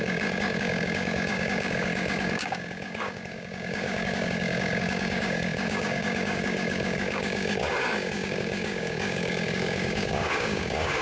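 Stihl MS661 two-stroke chainsaw on an Alaskan chainsaw mill, running at high speed while ripping a maple log lengthwise. Its engine speed sags and recovers once in the second half and several times near the end.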